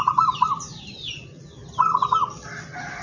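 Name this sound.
dove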